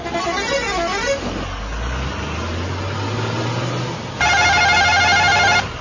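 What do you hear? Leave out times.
A run of vehicle engine sounds, one after another, with an engine rising in pitch as it revs.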